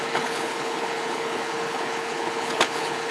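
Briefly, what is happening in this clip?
Steady fan-like hum with a constant tone, broken by three short clicks and knocks as the opened CB radio's aluminium chassis is handled.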